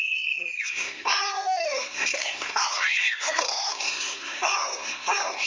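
Baby laughing hard: a long high squeal at the start, then a string of short laughs, many falling in pitch.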